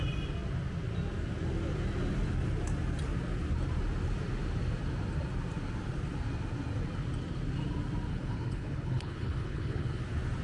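Steady rumble of passing road traffic, with a few faint light clicks.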